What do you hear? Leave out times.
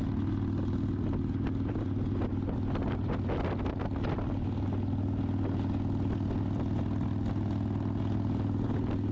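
Harley-Davidson V-twin motorcycle engine running steadily at cruising speed, with road and wind noise.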